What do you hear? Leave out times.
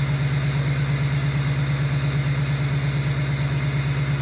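LMM Duramax 6.6-litre V8 turbo-diesel idling steadily, heard at the exhaust tip.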